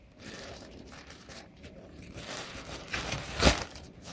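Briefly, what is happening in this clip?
Thin clear plastic bag around a plush toy crinkling and crackling in irregular bursts as hands grip and pull at it.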